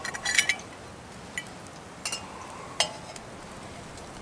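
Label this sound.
camp cookware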